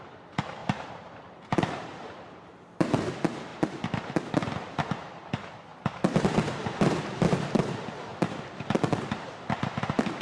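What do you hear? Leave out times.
Aerial fireworks shells bursting: a few separate booms.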